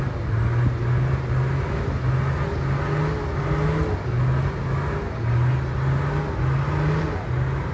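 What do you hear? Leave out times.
A four-wheel-drive vehicle's engine revving in repeated surges, its pitch stepping up and dropping back again and again, as it works up a steep off-road hill climb.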